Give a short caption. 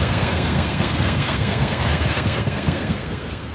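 ChME3 diesel shunting locomotive and a short rake of open freight wagons passing close by.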